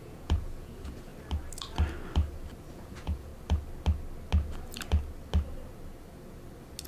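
Stylus tips tapping and clicking on a tablet's glass screen during handwriting: irregular light clicks, a few a second, each with a dull low knock.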